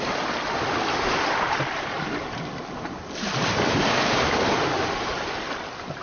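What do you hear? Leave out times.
Sea waves washing against the rocks of a harbour breakwater, with some wind.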